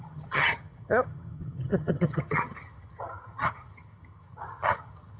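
A dog growling low while mouthing and chewing a soccer ball, with two short, sharp snorts, one about half a second in and one about four and a half seconds in.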